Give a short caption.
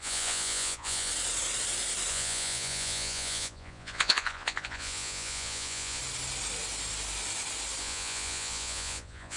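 Aerosol spray can hissing in long sprays with short pauses, coating a finished axe head and handle.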